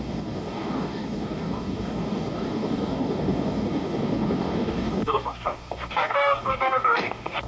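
A steady low rushing noise for about five seconds, then a voice speaking briefly near the end.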